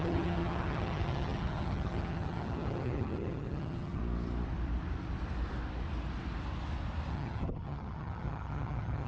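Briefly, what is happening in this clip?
Busy road traffic: cars passing close by with steady tyre and engine noise.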